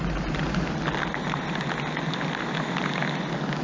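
Water drops falling into a garden pond, scattered brief plinks over a steady hiss, with a steady low hum underneath.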